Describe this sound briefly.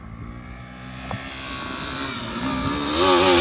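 Motorcycle engine revved in quick throttle blips with the clutch pulled in while the bike is held up on its rear wheel in a coaster, so the engine revs freely without driving the wheel.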